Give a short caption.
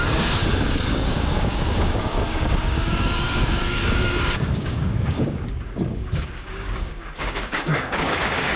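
Home-made electric dirt bike with a Zero ZF75-7 motor being ridden: rushing wind and tyre noise.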